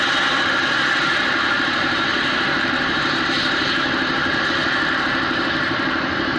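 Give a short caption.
A steady hum.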